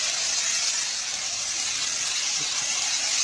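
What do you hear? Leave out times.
Car-wash foam sprayer hissing steadily as it coats a person in foam.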